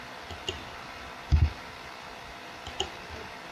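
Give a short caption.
Computer mouse and keyboard clicks.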